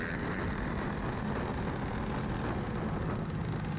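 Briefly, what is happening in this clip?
Dirt bike engines running and revving, the pitch rising and falling.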